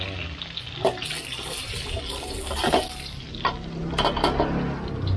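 Pickled garlic stir-frying in a wok: a steady hiss broken by several sharp clanks of a metal spatula against the pan.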